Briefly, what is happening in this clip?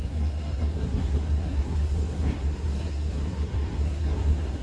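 Express passenger train running on the track: a steady low rumble with a few separate knocks from the coach and wheels.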